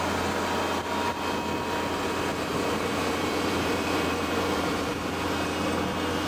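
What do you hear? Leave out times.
New Holland tractor engine running steadily under load, pulling a mounted in-row weeder through the crop.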